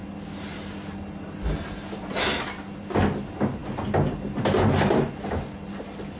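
Knocks, clunks and scraping as heavy UPS battery units are worked out of an external battery pack on a high shelf. The sounds come in a cluster from about one and a half seconds in and are loudest just past the middle.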